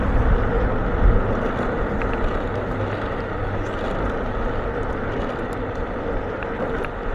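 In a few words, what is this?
vehicle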